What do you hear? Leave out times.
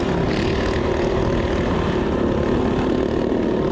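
Mini bike's small single-cylinder four-stroke engine running hard at high revs, its note steady with small rises and dips as the throttle is worked.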